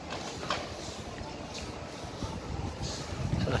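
Street background noise with a steady hum of traffic and a few light clicks, with a man's voice starting right at the end.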